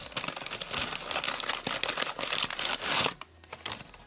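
Paper bag rustling and crackling as a bath bomb is taken out of it, dense and continuous for about three seconds, then stopping shortly before the end.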